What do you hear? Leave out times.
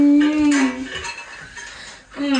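A person humming.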